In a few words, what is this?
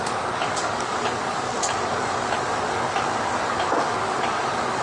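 turn signal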